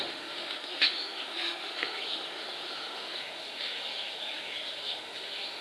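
Small birds chirping and twittering outdoors, with a few light clicks, one sharp one about half a second in.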